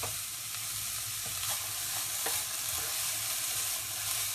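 Shredded carrots and beans sizzling in oil in a nonstick pan while a wooden spatula stirs them. A steady hiss runs throughout, with a few light taps and scrapes of the spatula against the pan.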